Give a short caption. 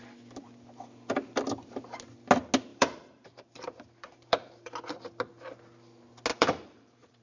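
Plastic trunk sill trim panel being pried up with a plastic trim tool: an irregular string of clicks, snaps and knocks as its clips pop loose and the panel is worked free. A faint steady low hum runs underneath.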